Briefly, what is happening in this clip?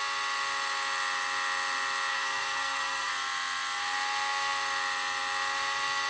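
Dremel rotary tool spinning up with a rising whine, dipping briefly soon after.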